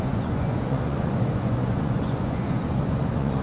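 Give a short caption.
Great blue heron chicks giving short, sharp clicking calls from the nest.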